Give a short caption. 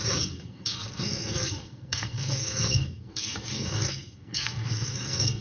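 A 12C27 stainless knife blade is stroked along an oiled Norton India Fine aluminium-oxide stone.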